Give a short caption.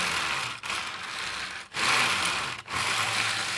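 Plastic brick-built tracks of a Panlos T-28 tank model clattering over their road wheels as the model is pushed back and forth, in about eight rattling strokes with short pauses between them.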